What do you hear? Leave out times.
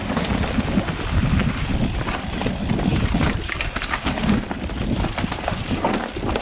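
Mountain bike riding down a rocky singletrack: wind buffeting the camera microphone and tyres rolling over dirt and stones, with knocks and rattles from the bike.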